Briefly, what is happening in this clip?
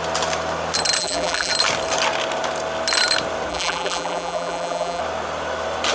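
Vacuum cleaner motor running steadily, with several short bursts of metallic clinking and rattling from coins.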